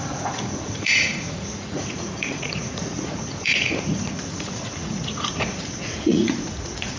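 A rose-ringed parakeet pecking at a plastic toy duck and its drum: a few sharp beak taps on plastic, two loud ones about a second and about three and a half seconds in, with fainter ticks between. A short, soft, low sound comes about five and a half seconds in.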